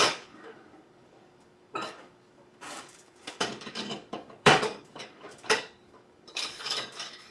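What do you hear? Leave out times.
Irregular metal clinks and knocks, about ten, from loose steel nuts and bolts and the aluminium rails and brackets of an Alaskan chainsaw mill being handled and fitted together by hand on a wooden workbench.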